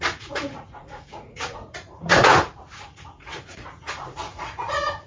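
A string of light knocks and clicks from kitchen items handled on a concrete counter, with one much louder sharp sound about two seconds in.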